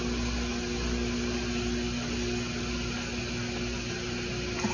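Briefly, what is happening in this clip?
Steady mechanical hum with two steady tones underneath, from an unseen machine.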